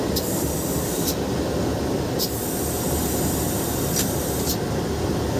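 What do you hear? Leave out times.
Steady low rumble of a running locomotive heard inside the cab, with two stretches of high hiss.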